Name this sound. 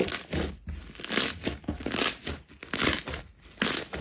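slime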